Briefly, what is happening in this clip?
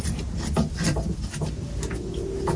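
Hand screwdriver driving small screws through a dust-curtain flange into a router carriage: faint rubbing with scattered light ticks.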